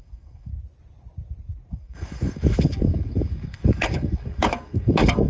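Hoe chopping into snow-dusted soil: sharp strikes about every 0.6 s, beginning about four seconds in, with handling and scraping noise just before.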